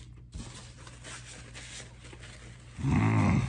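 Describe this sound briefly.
A man chewing crunchy fried food close to the microphone: a run of small crisp crunches and mouth clicks.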